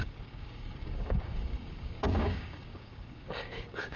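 A loud, sharp thump a little over one and a half seconds in, with a lighter knock about a second before it.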